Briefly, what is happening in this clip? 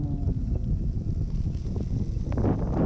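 Wind buffeting the microphone, a steady heavy rumble.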